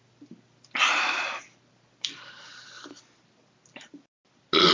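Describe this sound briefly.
A man belching after chugging a 24-ounce can of carbonated beer: a couple of breathy sounds first.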